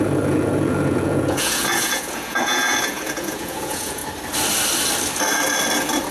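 Hotpoint Aquarius Plus FDW70 dishwasher running a wash cycle: its steady low motor hum cuts off about one and a half seconds in, followed by several short bursts of hissing noise from inside the machine.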